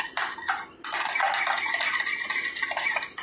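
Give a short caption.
Metal fork beating a cream topping mixture in a ceramic bowl, clinking and scraping against the bowl.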